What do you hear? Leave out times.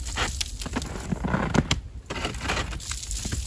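Footsteps crunching through crusted, frozen snow, an irregular run of soft crunches and crackles.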